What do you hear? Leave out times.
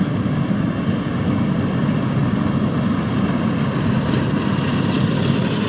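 Yanmar YH850 rice combine harvester running under load as it cuts and threshes rice: a loud, steady diesel engine drone mixed with the clatter of the cutting and threshing gear.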